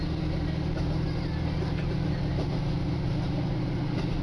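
Diesel railcar running, a steady engine drone with the train in motion, heard from inside the carriage.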